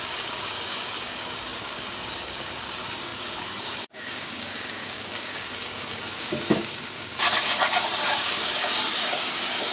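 Onion-tomato masala with yogurt sizzling in a non-stick frying pan. It cuts out for an instant about three and a half seconds in, and the sizzle turns louder near the end as a spatula stirs the masala.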